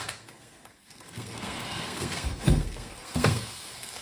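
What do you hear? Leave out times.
Packing tape ripped off a cardboard box and the cardboard flaps scraping and rustling as the box is opened.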